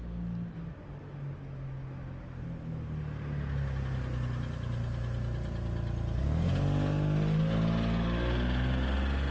Berlin: Vermessungspunkt Maybachufer / Bürknerstraße - Klangvermessung Kreuzkölln ::: 19.04.2011 ::: 01:31